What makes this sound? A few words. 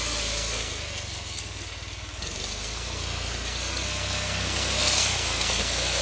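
tractor engine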